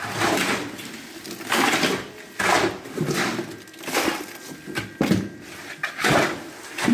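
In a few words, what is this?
shovel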